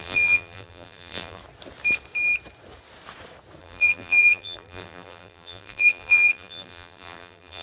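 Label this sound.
beeper collar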